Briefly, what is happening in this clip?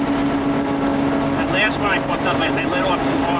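Porsche 930 Turbo's air-cooled turbocharged flat-six heard from inside the cabin under load at track speed.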